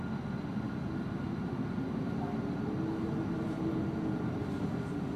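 Steady low rumbling ambient noise with a faint, even hum above it and no distinct events.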